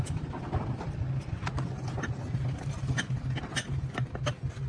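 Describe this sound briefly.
A steady low hum with scattered short, sharp clicks and knocks, about a dozen of them.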